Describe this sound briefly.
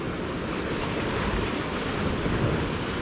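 Sea surf washing and breaking against shoreline rocks, a steady rush of water.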